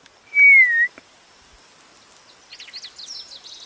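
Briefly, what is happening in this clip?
Songbirds in a pine tree.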